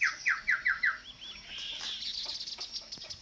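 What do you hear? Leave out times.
Chestnut-capped babbler singing in a long series of phrases. Each phrase is a rising slurred note that runs into a fast rattle of short notes.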